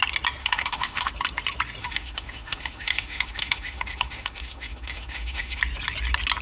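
Glass stirring rod clinking rapidly and irregularly against the inside of a glass beaker as a thickening gel is stirred by hand.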